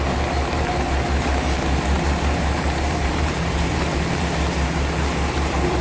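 Diesel railcar engine idling with a steady low throbbing beat, over the hiss of rain.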